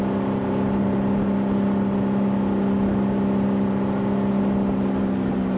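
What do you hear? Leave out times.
Ski boat engine running steadily at towing speed over the rush of the wake.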